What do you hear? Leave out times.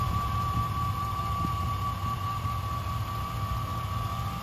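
1991 GMC SLE 1500 pickup's fuel-injected engine idling steadily.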